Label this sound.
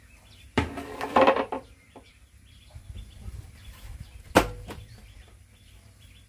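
plastic knocks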